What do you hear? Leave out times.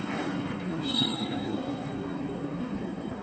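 Freight cars of a Union Pacific manifest train rolling past.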